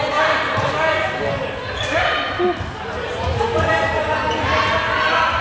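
Live floorball game play in a large sports hall: players' voices calling out over scattered knocks of sticks and ball, echoing in the hall.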